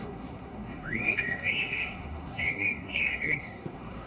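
Common blackbird singing: two short fluted phrases of gliding whistles, the first about a second in and the second about a second and a half later.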